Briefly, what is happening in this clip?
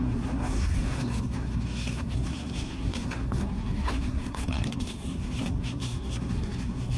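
Plastic spoon scraping and crunching through cornstarch chunks and powder in a glass bowl, with crackles and sharp clicks.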